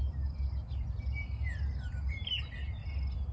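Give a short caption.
Wind buffeting the microphone with a steady, uneven low rumble.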